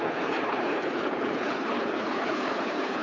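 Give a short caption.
Wide-body jet airliner's engines, a loud, steady rush of jet noise.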